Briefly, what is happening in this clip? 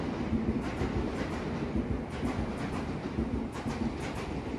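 Electric commuter train running in past the platform.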